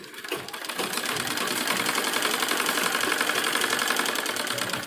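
Sewing machine running, stitching a sleeve seam through dress fabric: a fast, even run of needle strokes that picks up speed over the first second and winds down about five seconds in.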